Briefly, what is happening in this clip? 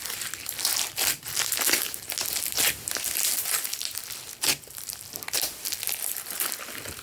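Hands squeezing, kneading and stretching glossy slime mixed with foam beads: irregular sticky pops, clicks and crackles as it is pressed and pulled apart.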